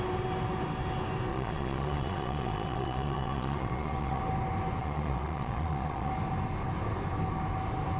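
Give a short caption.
Siemens VAL 208 rubber-tyred automated metro train accelerating away from a station, heard from inside the car.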